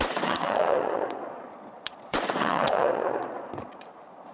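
Roth-Steyr 1907 pistol firing 8mm Steyr: two shots about two seconds apart, each followed by a long echo that slowly dies away.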